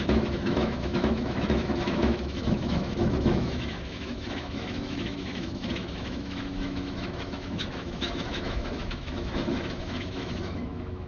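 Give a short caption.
Red Scotch-Brite abrasive pad scrubbed back and forth by hand over the 316 stainless steel body of an M16 charcoal grill: a continuous rhythmic rasping rub. The pad is putting a brushed grain finish on the steel and taking out blemishes.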